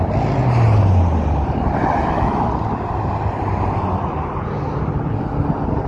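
A car driving past at speed, its engine note dropping in pitch as it goes by about half a second in, with wind noise on the microphone.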